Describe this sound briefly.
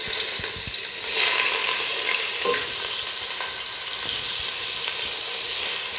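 Garlic-ginger paste sizzling in hot oil in a metal pot.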